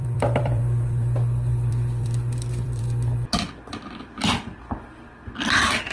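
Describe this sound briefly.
A steady low hum from an induction cooktop heating a pot of water.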